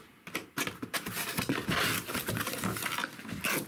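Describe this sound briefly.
Cardboard box being opened by hand.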